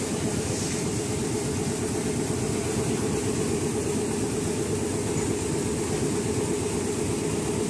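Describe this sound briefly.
Seed-cleaning machinery running steadily: a loud, even mechanical drone with a fast rattle underneath.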